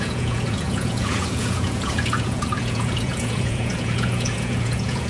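Aquarium filter running: water trickling and dripping into the tank over a steady low hum.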